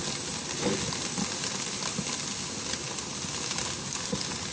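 Oil-sprayed vegetables sizzling on a hot grill: a steady hiss with faint small ticks.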